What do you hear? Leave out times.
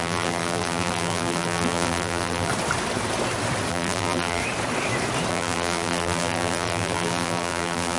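Steady, unbroken rush of flowing water.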